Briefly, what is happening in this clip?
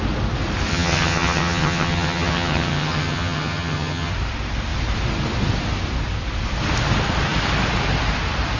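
Small waves washing onto a sandy beach.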